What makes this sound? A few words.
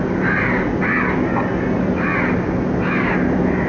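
crow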